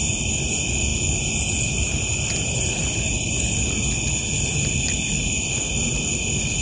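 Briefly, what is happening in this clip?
Night insect chorus: crickets trilling steadily in several high, unbroken tones, with a faint regular pulsing above them.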